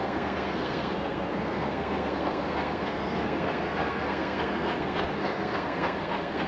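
Victorian Railways R class 4-6-4 steam locomotive R766 and its carriages rolling past in a steady noise, with wheels clicking over rail joints and points from about three seconds in.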